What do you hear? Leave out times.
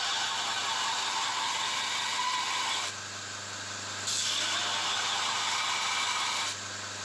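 Electric belt grinder running, its abrasive belt grinding a forged leaf-spring-steel spear blade: a loud grinding noise over a steady motor hum, swelling and easing several times as the blade is pressed on and lifted off.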